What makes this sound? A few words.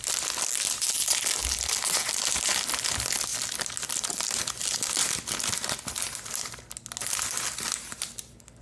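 snack bag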